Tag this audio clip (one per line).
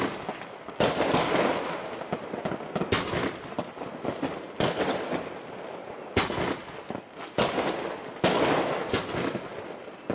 bang
banger
bomb
boom
celebration
explosion
feuerwerk
fire-crackers
firecrackers
firework
fireworks
happy
lights
new-year
new-years-eve
night
party
rocket
rockets
silvester
year